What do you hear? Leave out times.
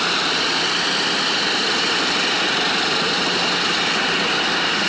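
NLB Spin Jet rotating water-jet head blasting a floor at 40,000 psi: a loud, steady hissing rush with a faint whine that wavers slowly in pitch.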